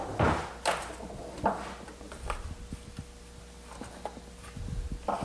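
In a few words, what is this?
knocks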